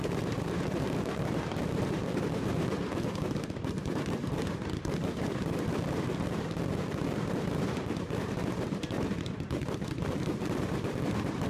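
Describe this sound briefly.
Fireworks display: an unbroken barrage of rapid crackling and bangs from aerial shells and glittering crackle stars, loud and dense with no let-up.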